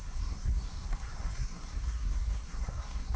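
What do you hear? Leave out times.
Water lapping and ticking against a kayak's hull close to the microphone, over a steady low rumble.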